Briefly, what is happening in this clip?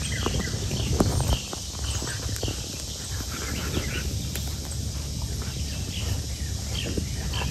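Outdoor ambience of songbirds chirping, short repeated calls, over a steady low rumble, with scattered faint clicks and taps.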